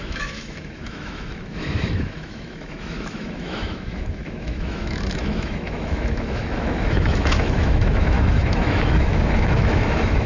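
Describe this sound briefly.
Wind buffeting the microphone of a moving action camera, mixed with rattles and knocks.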